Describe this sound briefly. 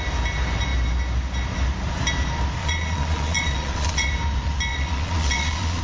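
CSX freight diesel locomotives passing close by with a heavy engine rumble, sounding a multi-chime air horn in the grade-crossing pattern: long, long, short, long.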